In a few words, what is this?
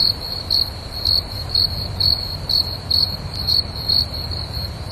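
cricket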